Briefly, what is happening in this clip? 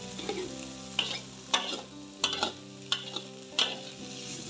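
Durian flowers stir-frying in a metal wok, sizzling, while a metal spatula scrapes and knocks against the pan in irregular sharp clacks.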